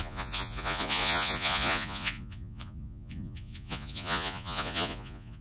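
Clear plastic packet of metal zipper pulls crinkling as it is handled and turned over, in two bouts of rustling with a quieter gap between.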